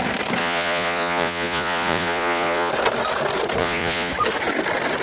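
Empty plastic water bottles crackling and clattering under the paws of a litter of puppies scrambling over them: a steady, dense crinkle made of many small clicks.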